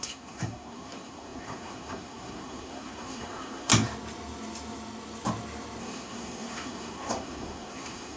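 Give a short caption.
Several sharp snips and clicks from hand tools cutting and handling the wires of a ceiling light fitting.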